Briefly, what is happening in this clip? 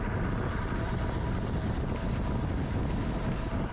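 Wind rushing over the microphone of a camera on a racing bicycle moving at about 25 mph, with steady road rumble and a few faint steady tones.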